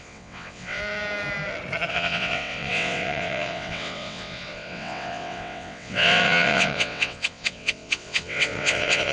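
A flock of Zwartbles sheep bleating, with several wavering calls overlapping one another. About six and a half seconds in comes a quick run of sharp clicks, roughly five a second, lasting some two seconds.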